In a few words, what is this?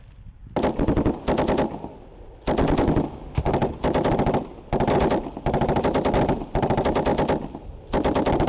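machine gun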